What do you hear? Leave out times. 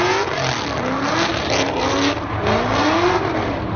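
V8-swapped Nissan 200SX S13's GM LS7 engine revving hard while drifting.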